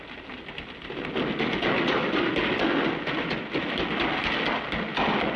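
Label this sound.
siren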